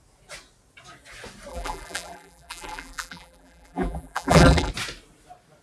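The rear engine lid of a red Lotus being shut, landing with a single loud thump about four and a half seconds in. Faint handling noises come before it.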